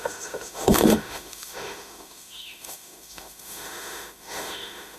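A single loud knock with a splash about a second in, as a freshly landed musky thrashes against the side of the kayak while being gripped. Faint handling sounds follow.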